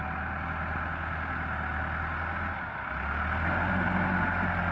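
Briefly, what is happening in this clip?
Massey Ferguson 375 tractor's four-cylinder diesel engine running under load while dragging a rear leveller through tilled soil.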